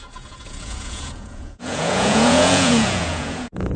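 Car engine started with the ignition key and running, then revved once, its pitch rising and falling over about two seconds; near the end it runs on steadily.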